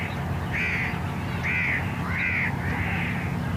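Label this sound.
crow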